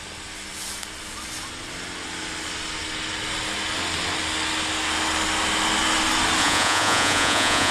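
Dacia Duster climbing a grassy slope in first gear with four-wheel drive engaged, its engine running steadily under load and getting louder as it approaches. A hiss of tyres brushing through tall grass builds over the last few seconds as it passes close.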